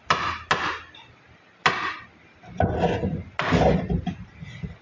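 A wooden spatula and spoon knocking and scraping against a wok while tossing fried rice. There are a few separate sharp knocks in the first two seconds, then a longer, busier run of knocking and scraping near the middle.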